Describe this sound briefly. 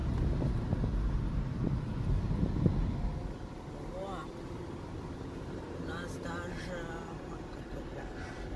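Road and engine rumble heard inside the cabin of a Toyota Yaris being driven.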